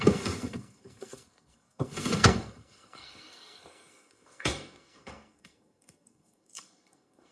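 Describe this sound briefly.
Refrigerator door opened and shut, with knocks and the rattle of bottles in the door shelves: several sharp clattering bumps.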